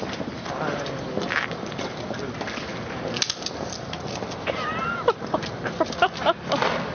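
People's voices exclaiming over street noise, with a run of short, sharp knocks in the second half.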